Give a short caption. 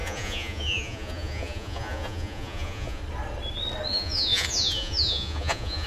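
A bird chirping in short downward-sweeping notes.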